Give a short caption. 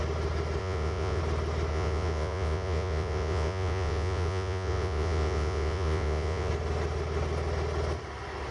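Compact tractor's engine started with the key.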